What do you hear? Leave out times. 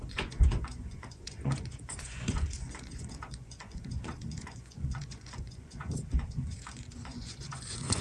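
Steel tweezers clicking and tapping faintly and irregularly on the small metal parts of a Seiko 6217 watch movement as its dial-side calendar works are taken apart.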